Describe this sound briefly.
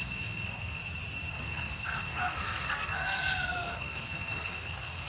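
A steady, high-pitched insect drone throughout.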